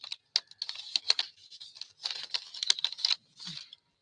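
Stiff paper tags and a small handmade paper booklet being handled and shuffled by hand: irregular clusters of crinkling and clicking that die away near the end.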